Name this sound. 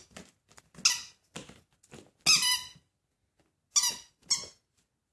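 squeaky toy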